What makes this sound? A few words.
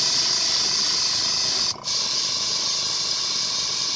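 spray gun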